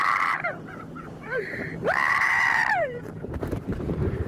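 Banana boat riders screaming: a long high scream at the start and another about two seconds in, with a short yelp between, over rushing wind and water noise.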